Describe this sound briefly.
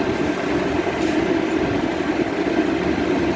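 Double-decker bus standing at the kerb with its engine idling: a steady drone that holds level throughout, with a faint high whine above it.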